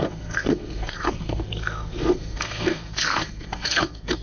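Freezer frost being bitten and chewed close to the microphone: a quick, irregular run of crisp, icy crunches.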